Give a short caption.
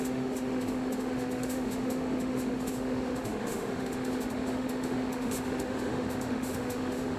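Diesel locomotive idling: a steady drone with one constant low tone that holds unchanged throughout.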